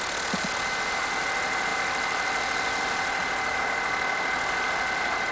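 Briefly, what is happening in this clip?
Pipistrel Velis Electro's 77-horsepower electric motor and propeller whining steadily as the plane taxis past, a few steady high tones over the propeller's rush.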